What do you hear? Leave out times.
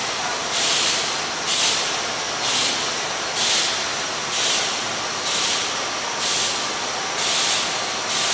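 Beer bottling line running.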